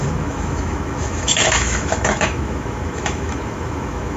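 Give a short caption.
Paper pages of a CD booklet being turned by hand.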